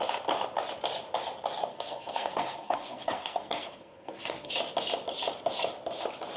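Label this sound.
scrubbing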